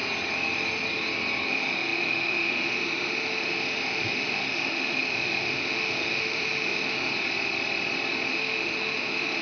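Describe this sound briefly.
A 2400 mm stretch film rewinding machine running steadily with a constant high whine.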